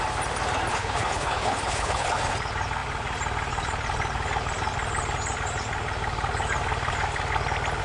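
Farm tractor engine running steadily, a low, even drone.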